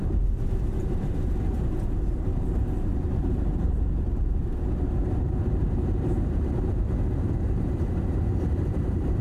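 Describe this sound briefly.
Airliner jet engines at takeoff thrust, heard from inside the cabin.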